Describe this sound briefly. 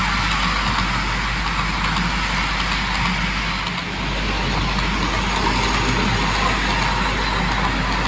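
OO gauge model train running on the track.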